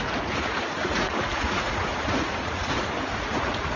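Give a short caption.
Shallow river running over stones, with dogs splashing as they wade through the water.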